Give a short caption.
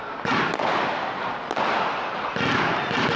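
Fireworks display: aerial shells bursting one after another, with sharp bangs over a continuous crackle.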